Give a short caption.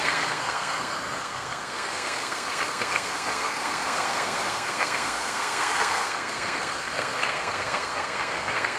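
Honda CBF125 single-cylinder four-stroke engine running on the move, heard through steady rushing air noise.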